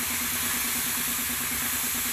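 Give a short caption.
Compressed-air paint spray gun hissing as it sprays paint, over the steady hum of its air compressor running.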